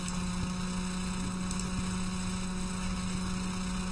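Steady electrical hum in the recording, a low drone with fainter higher tones stacked above it over a light hiss.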